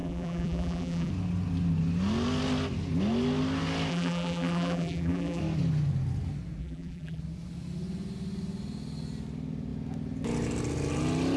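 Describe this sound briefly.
Off-road competition Jeep's engine revving hard, its pitch dipping and climbing several times as the wheels spin through mud. After a quieter stretch it comes back at high revs, held there with small wobbles under load on a steep climb.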